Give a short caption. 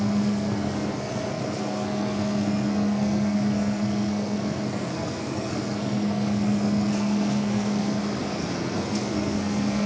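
MTR M-Train electric multiple unit running through a tunnel.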